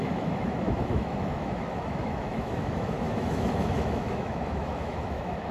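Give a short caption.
EF510 electric locomotive hauling a long freight train of container wagons through the station.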